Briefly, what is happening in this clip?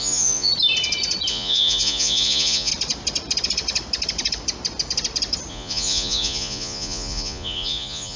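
Woodland songbirds singing, faint.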